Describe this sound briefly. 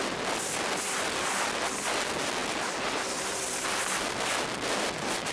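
Sea-Doo RXP personal watercraft with a Stage I tune running at full speed: a steady engine and jet-pump noise mixed with heavy wind buffeting the microphone and water spray.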